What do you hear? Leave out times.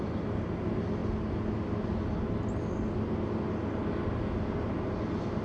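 Steady, even hum of distant engines, outdoor ambient rumble from far-off motor traffic.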